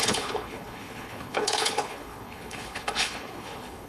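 Ratchet wrench clicking in short runs as the strut top-mount nuts are tightened: a burst at the start, another about one and a half seconds in, and fainter ones near the end.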